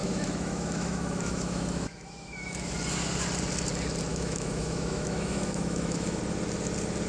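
Sanyo Electric Railway 3000-series electric trains running: a steady low rumble as one car moves along the platform, broken briefly about two seconds in, then resuming as a local train approaches the station.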